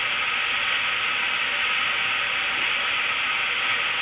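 Steady hiss of radio static from a scanner's speaker, tuned to a cordless phone's channel with no voice being sent over it.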